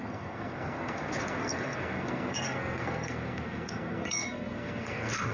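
Metal hand tools and loose motorcycle engine parts clinking and clicking in short, irregular taps during a hand teardown of the engine, over a steady hum.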